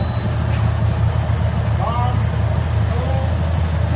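Motorcycle engines idling steadily, with faint voices in the background.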